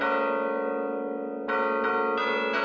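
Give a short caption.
Church bells played from a keyboard, heard up close inside the bell chamber.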